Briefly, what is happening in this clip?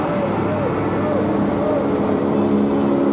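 A bus's diesel engine running steadily, under the indistinct talk of people standing nearby.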